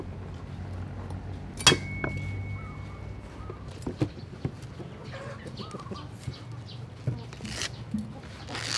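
A few sharp knocks and cuts of a knife on a wooden chopping board, the loudest about two seconds in, with chickens clucking in the background and a rustle near the end.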